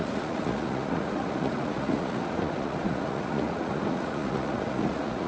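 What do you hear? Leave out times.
Very heavy rain, heard from a car driving through it.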